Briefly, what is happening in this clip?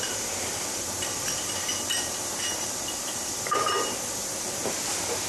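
Several light metallic clinks and knocks, a few of them ringing briefly, from a drilled metal wind-turbine hub plate and ratchet-strap hardware being handled on a wire cart.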